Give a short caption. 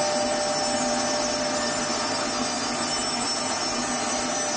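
SCM Morbidelli CX100 CNC panel machine cutting a melamine chipboard panel: the spindle runs with a steady whine over a dense rush of cutting noise.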